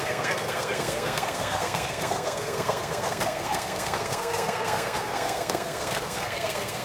Hawick, Scottish Borders, UK - Hawick Common Riding - mounted horse procession
This is a part of the Hawick Common Riding Festival in which a giant horse procession around the town takes place. In Hawick, they take horse poo very seriously indeed, and in fact immediately after the horses have passed, a massive sweeping machine enters the town to tidy away all the dung IMMEDIATELY.
Recorded with Naiant X-X microphones and Fostex FR-2LE, microphones held at around horse ankle level, about 5m away from the actual horses.